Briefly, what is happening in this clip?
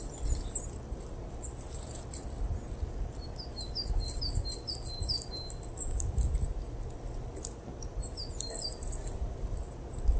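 Small songbird calling in repeated quick runs of six to eight short, high, down-slurred notes, several runs spread through the stretch, with scattered short high ticks over a steady low background rumble.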